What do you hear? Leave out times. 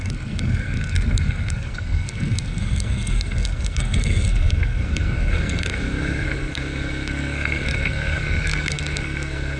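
Quad bike (ATV) engine running under way.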